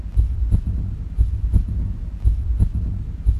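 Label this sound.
pulse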